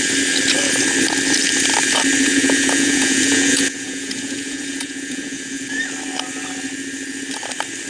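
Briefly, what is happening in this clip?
Light clicks and knocks of computer hardware being handled and fitted into a NAS enclosure, over a steady hiss with a faint constant hum.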